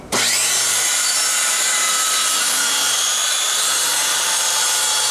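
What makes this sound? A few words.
circular saw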